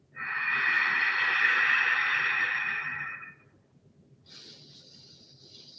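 A person's deep, audible yoga breathing: one long, loud breath lasting about three seconds, then a softer, shorter breath. There is a small click near the end.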